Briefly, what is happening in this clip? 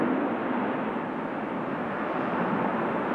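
Jet engine noise from a Korean Air Boeing 777-300ER's GE90-115B turbofans at takeoff power, a steady broad rush.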